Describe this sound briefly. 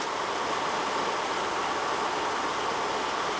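Engine and propeller of a Cessna 170B floatplane running steadily, heard from inside the cockpit.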